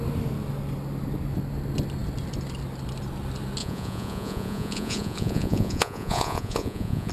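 Wind rumbling on the microphone over a steady low hum that stops about five seconds in. Near the end come a run of sharp metal clinks: climbing hooks and hardware knocking against the tower's steel lattice.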